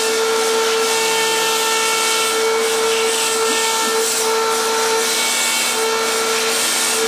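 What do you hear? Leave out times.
PhlatPrinter MKII CNC foam cutter running a cut: the cutting spindle gives a steady whine over a hiss, while the stepper motors hum at pitches that keep changing as the foam sheet is fed back and forth.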